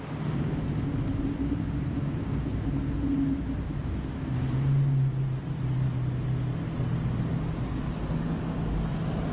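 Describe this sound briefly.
City street traffic noise.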